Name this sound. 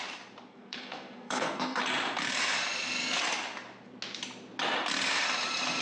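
impact wrench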